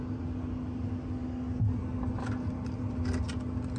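Steady hum of a CNC enclosure's cooling fans and exhaust fan running, with a single steady tone in it. A dull thump comes about two seconds in, followed by a few light clicks.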